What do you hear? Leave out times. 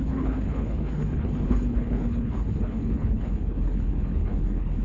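Hino RG230K coach's diesel engine running with a heavy low rumble.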